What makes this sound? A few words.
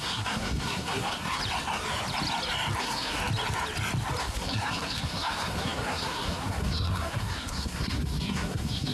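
horse hooves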